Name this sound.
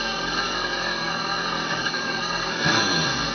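motorcycle engine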